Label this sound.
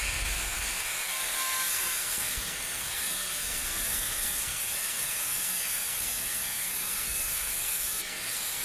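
angle grinder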